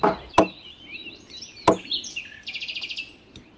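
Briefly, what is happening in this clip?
Cleaver chopping the claws off raw chicken feet against a wooden chopping board.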